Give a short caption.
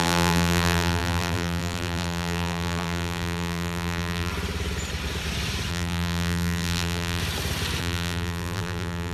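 ATV engine running while being ridden.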